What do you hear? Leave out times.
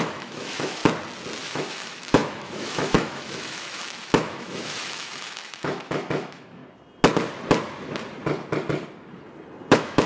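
Gemstone Fireworks 'Obsessed' 225-shot compound firework cake firing.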